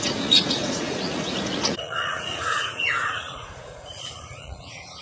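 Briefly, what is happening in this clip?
Weaver birds chattering and chirping in dense, overlapping short calls, as at a nesting colony.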